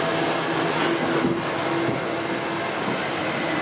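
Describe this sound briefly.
A driverless, rubber-tyred Paris Métro Line 1 train running steadily along the track, heard from inside at the front of the car: an even running noise with a low, steady hum underneath.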